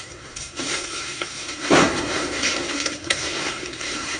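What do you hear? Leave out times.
Wooden spoon stirring wet shredded vegetables, sugar and spices in a stainless steel pot: a steady wet scraping swish.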